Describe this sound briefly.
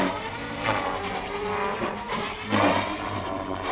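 Electric MSH Mini Protos RC helicopter spooling up.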